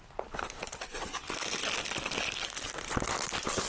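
Clear plastic shrink-wrap being torn and crumpled off a cardboard product box: crinkling and crackling with sharp snaps, sparse at first and much busier from about one and a half seconds in.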